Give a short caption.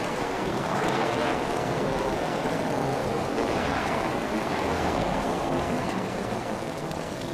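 Steady city street noise in falling snow: a continuous rush of traffic on a slushy road, with a few soft swells as vehicles pass.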